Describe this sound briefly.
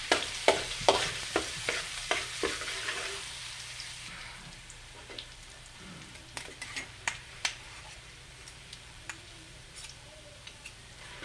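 Minced garlic sizzling as it fries in a metal wok, with a metal spoon clinking and scraping against the pan as it is stirred.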